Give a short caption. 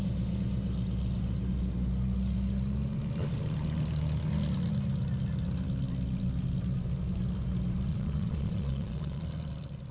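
Sports car engine running at low, steady revs.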